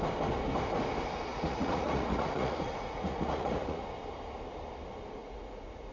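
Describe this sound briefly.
Train of new, unpowered Odakyu 5000-series cars being hauled past by a locomotive, its wheels clattering over the rail joints in a regular clickety-clack.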